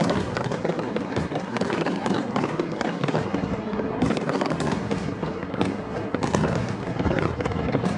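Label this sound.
fireworks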